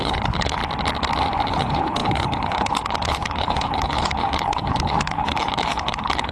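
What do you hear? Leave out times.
Electric mountain bike ridden over a rough dirt and gravel track. The assist motor gives a steady whine that wavers up and down in pitch, over the constant rattle and knocking of the bike on the bumps.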